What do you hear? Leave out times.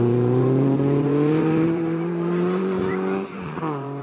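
Renault Clio Sport rally car's engine at full throttle on a stage, its pitch rising through each gear and dropping sharply on gear changes and braking.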